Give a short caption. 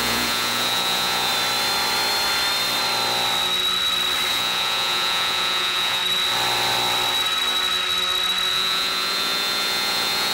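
Quadcopter electric motors and propellers hovering, a steady loud buzz of several tones over hiss as heard through an analog FPV video link's audio channel. A high whine wavers slightly in pitch as the motors make small corrections.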